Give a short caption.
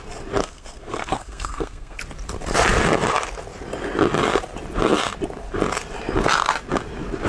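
Dry, powdery ice being bitten and chewed.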